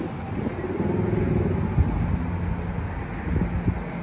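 R211S subway car standing at the platform, its onboard equipment giving a steady low hum, with a faint tone that rises and falls a second or so in. There is a short thump about two seconds in.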